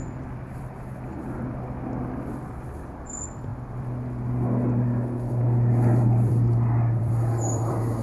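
Distant engine hum, steady and low, swelling louder about halfway through, with three short high chirps a few seconds apart.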